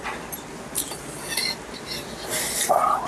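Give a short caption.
Eating at a table: chopsticks clicking against metal bowls.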